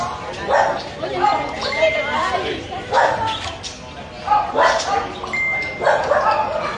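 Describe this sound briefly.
Voices of a crowd talking in a street, with a dog barking in short repeated bursts throughout.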